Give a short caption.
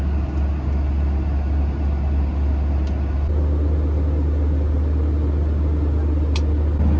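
Steady jet airliner cabin noise inside a Boeing 737-800: the drone of engines and airflow.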